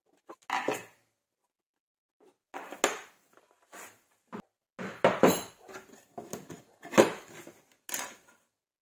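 Irregular knocks, clicks and clatter of hard objects being handled and set down during workshop work, with the loudest knock about seven seconds in.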